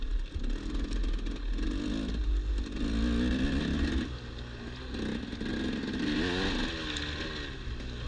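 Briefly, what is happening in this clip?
2008 KTM 300 EXC's single-cylinder two-stroke engine being ridden hard, revving up and dropping back again and again as the throttle is worked along a rough trail.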